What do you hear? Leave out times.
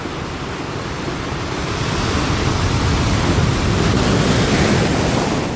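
Ocean surf.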